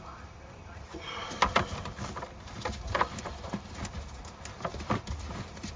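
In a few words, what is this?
drain pipe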